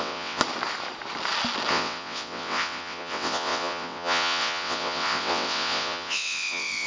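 Fireworks and firecrackers going off: a dense, steady crackle of sharp pops and bangs. Near the end come two loud, shrill whistles from whistling fireworks, each sliding slowly down in pitch.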